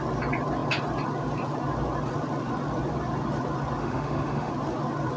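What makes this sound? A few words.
hum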